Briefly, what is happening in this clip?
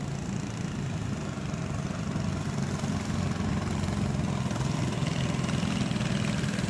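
Engine of a long, narrow river motorboat running past, growing louder as it comes close.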